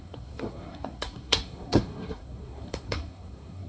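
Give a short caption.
Pieces of marinated meat being pressed and slapped onto a trompo's vertical spit: irregular short wet slaps and taps.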